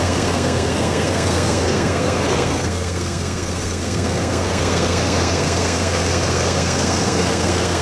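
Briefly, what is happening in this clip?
Cabin noise of a Cessna 208B Caravan's single Pratt & Whitney PT6A turboprop and propeller on approach to landing: a steady low drone with airflow hiss.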